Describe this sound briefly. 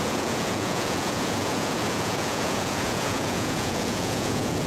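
Ocean surf breaking and washing around boulders on a sand beach: a loud, steady rush of waves.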